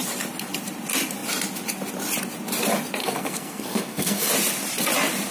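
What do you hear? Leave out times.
Irregular clicks, taps and light rattles of plastic and sheet-metal LED TV panel parts being handled during a teardown, around the T-con board and the panel's bottom frame strip.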